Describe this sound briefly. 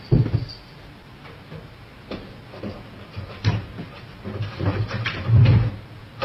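Wooden dresser drawers knocking and rattling as a cat stands up against the dresser and paws and pulls at them, trying to open them. The knocks are irregular.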